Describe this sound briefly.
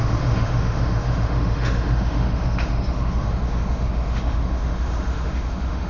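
A GEU-40 diesel-electric locomotive's engine runs with a steady low drone as the locomotive rolls slowly by, with a few scattered clicks and clanks.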